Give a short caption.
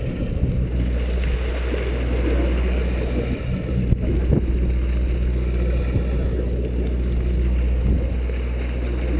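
Boat engine droning steadily, with sea water sloshing against the hull and some wind on the microphone.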